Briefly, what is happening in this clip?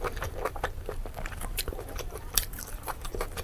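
Close-miked chewing and biting on a curry-coated chicken leg: many small wet mouth clicks.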